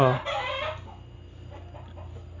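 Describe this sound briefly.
Chickens calling.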